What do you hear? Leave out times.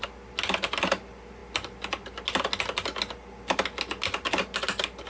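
Typing on the NCR PC4's keyboard: quick runs of key clicks in short bursts with brief pauses between them.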